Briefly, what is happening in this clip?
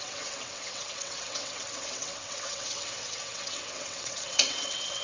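Braised chicken gravy simmering with a steady sizzle in a pot, while a wire-mesh skimmer lifts the chicken pieces out, knocking and scraping now and then against the pot rim and a plastic plate.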